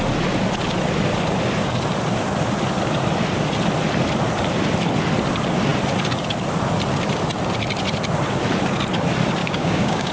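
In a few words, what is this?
stream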